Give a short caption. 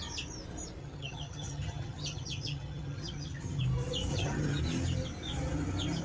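Several young chicks peeping almost without pause: a rapid run of short, high cheeps that fall in pitch.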